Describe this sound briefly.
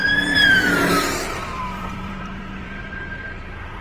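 Police car sirens wailing in slow rising and falling sweeps, heard from inside a car.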